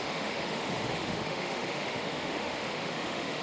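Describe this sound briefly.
Waterfall rushing, a steady wide hiss of falling water.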